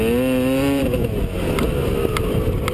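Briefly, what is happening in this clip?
Two-stroke Honda dirt bike engine being ridden hard, revving up and dropping back again and again as the rider throttles through the track's jumps and turns. It is heard close up from a helmet camera.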